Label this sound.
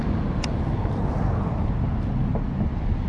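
fishing reel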